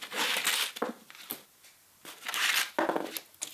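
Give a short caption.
Hook-and-loop cinch straps being ripped open in a few short tearing bursts, with the styrofoam packing lid rubbing against the box as it is pulled free.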